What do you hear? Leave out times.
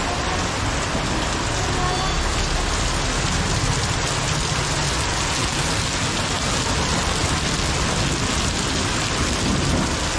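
Heavy rain falling in a steady, even hiss.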